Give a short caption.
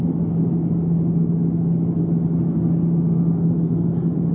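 Steady cabin drone of an Airbus A330-300 in flight, heard from a window seat over the wing: engine and airflow noise with a constant low hum.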